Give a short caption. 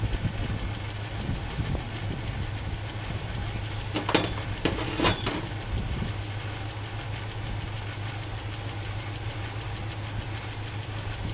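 Chevrolet 350 small-block V8 idling steadily.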